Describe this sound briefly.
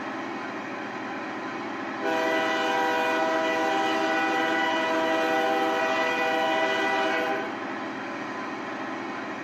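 Model-locomotive sound decoder playing an EMD 16-645E3 diesel engine sound through the model's small loudspeakers.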